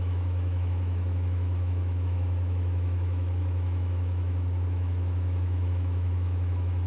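A steady low hum with an even faint hiss over it, unchanging throughout.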